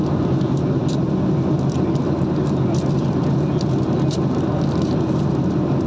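Steady low road and engine rumble heard inside a moving car's cabin, with a few faint ticks over it.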